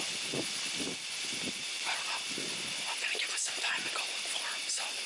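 Whispered speech in short, broken phrases, with a faint steady high hiss underneath.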